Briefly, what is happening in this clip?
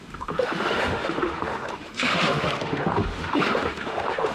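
Kayak paddle dipping and splashing in calm lake water, with water dripping off the blades between strokes.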